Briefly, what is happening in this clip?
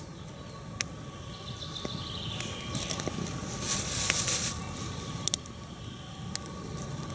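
Small portable wood-burning stove with the fire crackling, giving many sharp irregular pops over a steady hiss.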